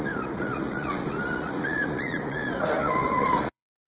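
Chihuahua puppy whimpering: a string of short, high whines, then a longer, lower whine near the end, before the sound cuts off suddenly.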